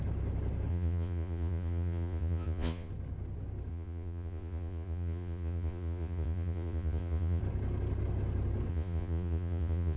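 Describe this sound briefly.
Semi truck's diesel engine idling steadily, heard from inside the cab as a low, even hum.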